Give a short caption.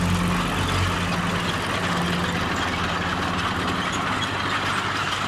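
G13 Jagdpanzer tank destroyer driving by: engine running under a dense, steady clatter of its steel tracks.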